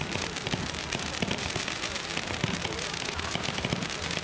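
Ground-fired fireworks crackling and popping, a dense rapid string of small sharp cracks with no single big bang standing out.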